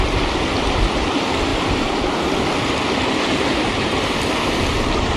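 Steady rush of running water from a creek below a drain, with wind rumbling on the microphone in the first second or so and again near the end.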